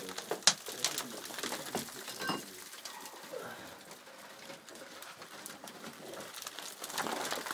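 Feet and hands scrambling over loose rock: irregular knocks, scuffs and the clatter of stones, thickest in the first few seconds and again near the end.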